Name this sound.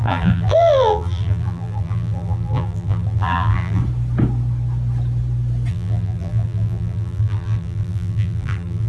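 baby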